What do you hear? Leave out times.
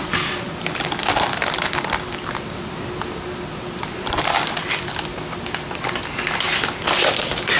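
Plastic shrink-wrap on a sealed Blu-ray case crinkling as the case is handled and turned over, in short scattered rustles, with a faint steady hum underneath.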